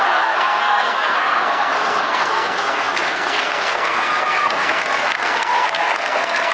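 Audience applauding loudly in a hall, with a few shouting voices mixed into the clapping. The applause bursts in suddenly and holds steady.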